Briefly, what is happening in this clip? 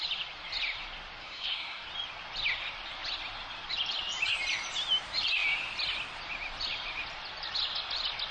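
Birds chirping over a steady outdoor hiss, with short, high, downward-sliding chirps repeating throughout.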